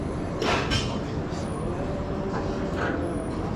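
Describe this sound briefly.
Steady low rumble of gym background noise.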